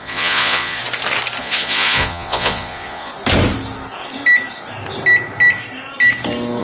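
Samsung microwave oven being loaded and started: rustling handling, the door shutting with a knock about three seconds in, then several short keypad beeps, and near the end the oven starts running with a steady hum.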